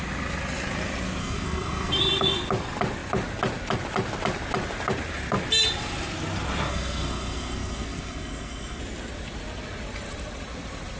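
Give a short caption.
A hinged chopping knife cutting a guava on a metal cutting plate.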